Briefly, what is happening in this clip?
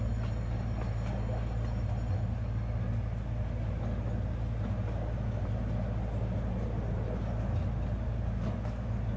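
Miniature ride-on zoo train running along its track, heard from one of its cars: a steady low drone with rumble from the wheels.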